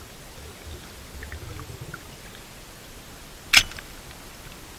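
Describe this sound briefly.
Underwater sound picked up by a camera in shallow water.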